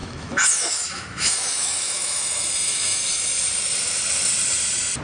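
Helium hissing out of a disposable balloon tank's nozzle into a latex balloon as it fills. A short burst about half a second in, then a steady high hiss from about one and a half seconds in that cuts off near the end.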